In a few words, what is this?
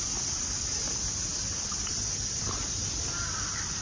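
crow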